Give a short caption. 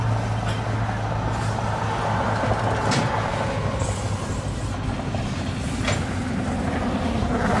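Freight train's tank cars rolling past: a steady rumble of steel wheels on rail, broken by irregular clicks and clanks as wheels pass over rail joints.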